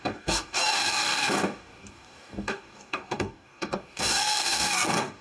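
Cordless drill running in two steady bursts of about a second each, its pitch dropping slightly as the trigger is let go, with short clicks and knocks between the runs.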